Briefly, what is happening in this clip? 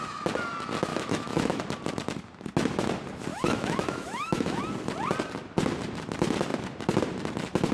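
Daytime fireworks battery firing continuously: rapid cracks and bangs of shots launching and bursting, with short rising whistles.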